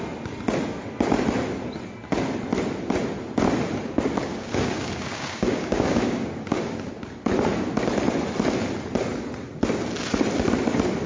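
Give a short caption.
Temple-festival kambakkettu fireworks display firing non-stop: bangs and crackling follow one another without a break.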